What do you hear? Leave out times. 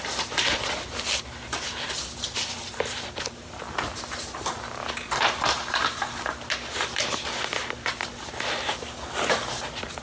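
Irregular rustling, light creaks and soft knocks from a worn suede Adidas Gazelle shoe being dangled and flexed on a bare foot, the shoe rubbing against the heel and its sole tapping the floor. A faint steady hum runs underneath.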